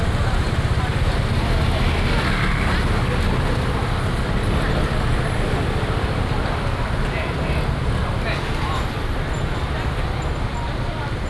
Zhongzheng 3rd St., Taoyuan Dist. - Fruit and vegetable wholesale market area
walking in the Fruit and vegetable wholesale market area, traffic sound
27 June 2017, ~06:00